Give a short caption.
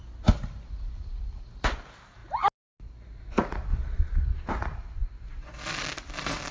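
Consumer fireworks going off.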